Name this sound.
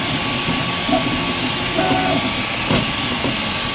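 3D printer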